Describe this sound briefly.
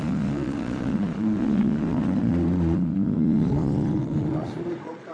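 Peugeot 208 rally car engine, first idling with a few blips of the throttle.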